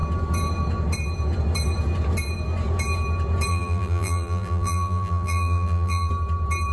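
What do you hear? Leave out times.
Soo Line 700 diesel locomotive's engine running with a steady low rumble as the unit rolls slowly up and past.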